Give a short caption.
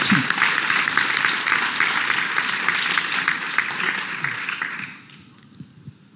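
Audience applauding.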